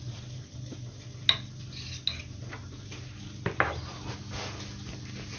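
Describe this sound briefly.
Porcelain espresso cup clinking as it is lifted off the scale on the espresso machine's drip tray and set down on a counter: a few sharp knocks.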